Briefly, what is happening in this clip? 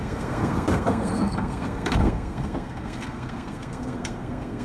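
Bombardier MultiLevel rail car's side door sliding shut.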